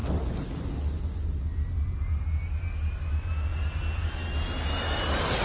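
Jet airliner's engines passing low: a deep rumble sets in just after the start, with a whine that climbs steadily in pitch, and a louder rushing noise near the end.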